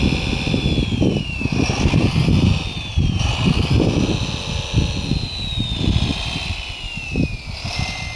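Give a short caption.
A 1/14-scale RC Komatsu WA470-6 wheel loader driving on gravel: its electric motors whine, falling and rising in pitch as it changes speed, over heavy wind noise on the microphone.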